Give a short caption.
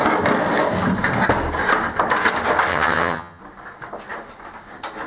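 Plastic top cover of an HP LaserJet 6P being slid and lifted off the printer's chassis.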